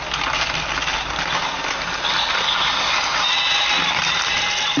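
Battery-powered plastic toy trains and a motorized toy car running on a plastic track set: small gear motors and wheels clattering and rattling, with a thin high whine joining about two seconds in.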